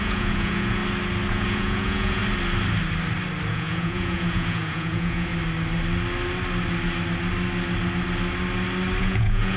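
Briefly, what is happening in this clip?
Snowmobile engine running steadily at trail speed, its pitch wavering slightly.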